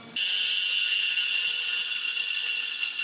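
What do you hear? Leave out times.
Compact cordless Milwaukee reciprocating saw cutting through a steel truck frame rail section.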